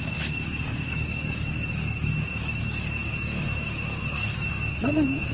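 Steady, unbroken high-pitched insect drone of crickets or similar insects over a low rumble, with a short wavering vocal sound about five seconds in.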